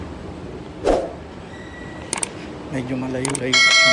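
Train ride with a low steady rumble, a dull thump about a second in and a few sharp clicks, then near the end a bright chime of several ringing tones that rings on past the end: the train's signal chime.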